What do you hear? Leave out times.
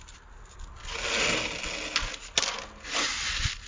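EPS insulation board being handled and cut on a guillotine cutter.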